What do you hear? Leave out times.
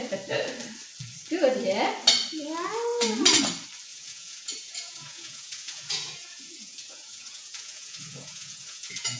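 Meat sizzling on the hot top plate of a tabletop raclette grill, a steady hiss, with repeated clicks and taps of chopsticks and cutlery against the grill and plates.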